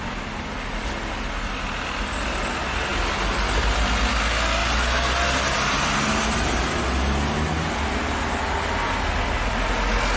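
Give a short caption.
Road traffic at a city intersection: a steady low engine rumble with several cars passing close by, swelling and fading in turn.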